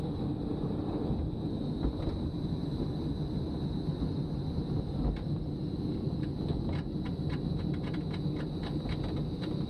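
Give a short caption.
Velomobile rolling on asphalt: a steady low rumble of tyre and road noise boomed by the enclosed shell, mixed with wind.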